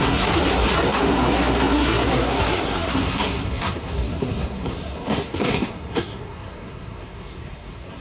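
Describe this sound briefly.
KTM diesel multiple unit running past close alongside on the adjacent track, its wheels clacking over rail joints.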